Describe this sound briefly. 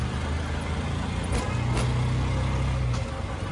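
Motor vehicle engine and road noise, a loud low rumble that swells and dips.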